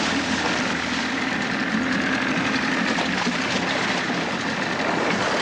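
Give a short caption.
Evinrude outboard motor running steadily on a small aluminium dinghy under way, with water rushing and splashing against the hull.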